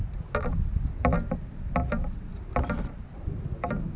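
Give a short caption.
A pedal-driven fishing kayak under way, with water moving along its hull and a constant low rumble of wind on the microphone. Frequent short, sharp sounds come at irregular intervals throughout.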